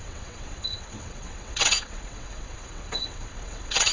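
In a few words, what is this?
clicks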